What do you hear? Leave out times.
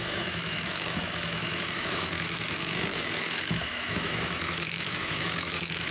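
Electric hand mixer running steadily, its beaters churning through boiled sweet potatoes with butter and sugar in a ceramic bowl.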